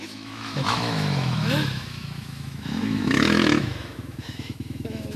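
Dirt bike engine revving, its pitch rising about half a second in, loudest around the middle, then running with a steady fast firing beat.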